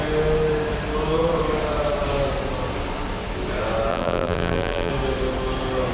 Sofia, Bulgaria, Metro 'Serdika' - Blind busker
Blind man singing in the metro passage. Binaural recording.